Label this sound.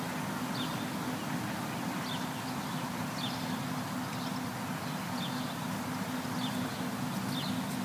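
golf putt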